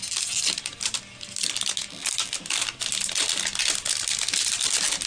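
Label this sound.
card pack wrapper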